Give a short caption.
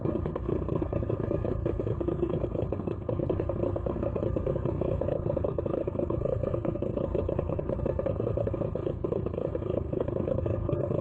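Freshly rebuilt 1973 Johnson 50 hp two-stroke, two-cylinder outboard motor running in neutral with the cowling off, a steady rapid firing clatter.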